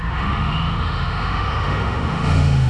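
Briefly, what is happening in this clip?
Mercedes-AMG G63's 4.0-litre twin-turbo V8 working hard under heavy load in low range while pulling against a tow strap.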